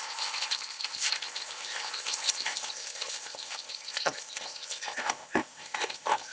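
Burger buns sizzling as they are laid cut side down in a hot, greasy stainless steel pan over charcoal, with clicks and taps of the tongs against the pan. The sizzle is strongest at the start and dies down, and the tapping picks up near the end.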